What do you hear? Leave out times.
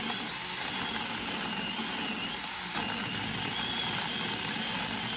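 Cordless mini chainsaw running steadily as its chain cuts through a green log without bogging down or stalling. The saw is powered by freshly fitted 3000 mAh 18650 lithium cells.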